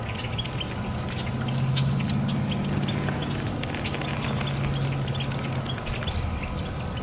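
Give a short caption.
Whitetail deer wading and feeding in shallow marsh water: faint splashing and dripping throughout.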